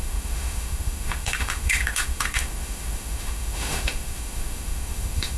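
Light clicks and taps from a small glass eyeshadow jar handled by fingernails: a quick run of about eight clicks a second in, a soft brief rustle, then one more click near the end.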